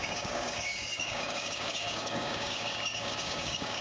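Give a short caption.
Univerco carrot harvester running: a steady machinery din with the knocking clatter of carrots tumbling off the elevator onto the load. A high thin whine comes and goes over it.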